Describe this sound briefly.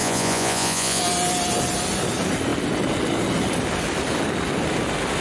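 Wind buffeting the microphone over a KTM 50 youth dirt bike's small two-stroke engine as it rides the track.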